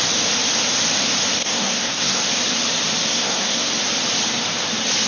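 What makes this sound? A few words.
spray gun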